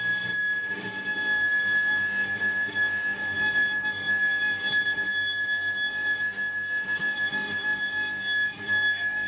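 Steel billet induction heating furnace running: a steady, piercing high-pitched whine from the induction coils, over constant machinery noise.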